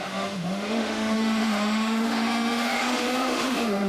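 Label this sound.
car engine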